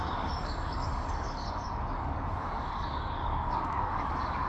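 Steady outdoor background rumble and hiss, with small birds chirping now and then.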